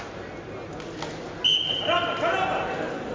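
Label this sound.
whistle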